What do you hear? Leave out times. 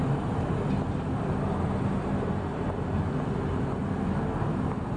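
Toyama Chiho Railway streetcar running away along its tracks, over a steady hum of city traffic.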